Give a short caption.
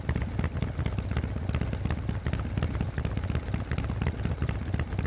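Harley-Davidson Forty-Eight's air-cooled 1200 cc V-twin running steadily through aftermarket Vance & Hines exhaust pipes, a rapid, even train of exhaust pulses with no big change in revs.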